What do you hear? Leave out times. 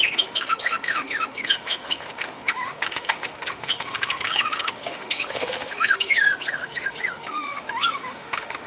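A flock of budgerigars chirping.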